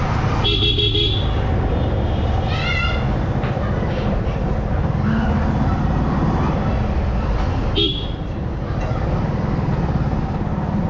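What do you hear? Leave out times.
Yamaha R15M motorcycle engine running with road noise.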